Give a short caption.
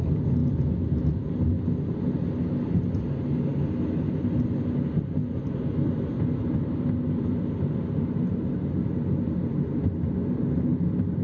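Steady in-cabin rumble of a car being driven: engine and tyres on the road, heard from inside.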